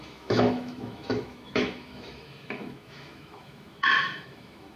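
Steel ladle knocking and scraping against a metal cooking pot as it stirs thick sundal gravy, a few soft knocks. About four seconds in comes a louder ringing clink as the ladle meets the rim or the serving bowl while a portion is dished out.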